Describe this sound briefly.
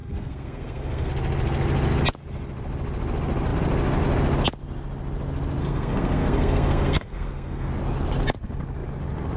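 Helicopter running steadily.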